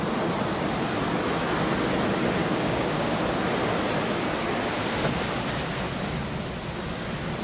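Heavy ocean surf breaking and washing up a sandy beach: a continuous rush of water that swells through the middle, then eases slightly near the end.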